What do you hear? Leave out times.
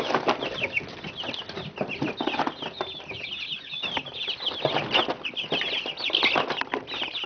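A flock of month-old chicks peeping and cheeping together, many short high chirps overlapping without a break.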